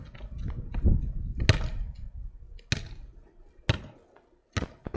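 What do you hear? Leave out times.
A football being kicked against a wall and bouncing on the ground: a run of sharp thuds at irregular intervals, a few much louder than the rest, with lighter taps between them.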